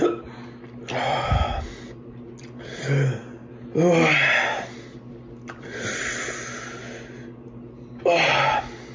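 A man gasping and breathing hard through his mouth from the burning heat of the Paqui One Chip Challenge chip, with short vocal sounds and a long hissing breath about five and a half seconds in.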